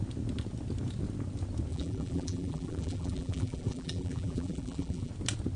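Wood fire burning in a fireplace: scattered crackles and pops over a steady low rumble, with the loudest pop near the end.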